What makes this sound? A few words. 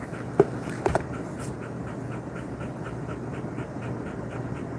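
dog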